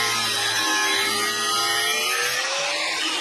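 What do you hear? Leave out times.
Power tool running under changing load, its pitch dipping and rising.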